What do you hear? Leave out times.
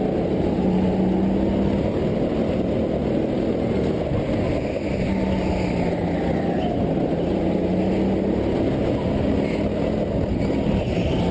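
Go-kart engine running under the driver, heard from on board.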